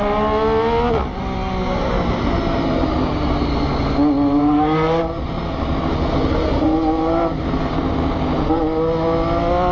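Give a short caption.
A Triumph Daytona 675's three-cylinder engine through a loud aftermarket sports exhaust, pulling hard. It rises in pitch through the gears several times, with a quick drop at each gear change.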